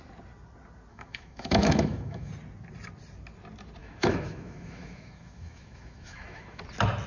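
Three wooden thuds as the key cover (fallboard) of an upright piano is handled and shut over the keys, the first the loudest, each dying away over a moment.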